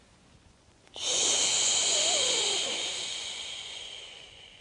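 A woman's long, hissing 'shhh' out-breath, the liver sound of the Taoist six healing sounds. It starts abruptly about a second in and fades away slowly over the next four seconds.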